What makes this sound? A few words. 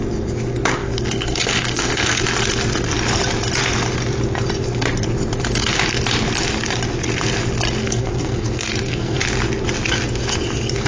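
gym chalk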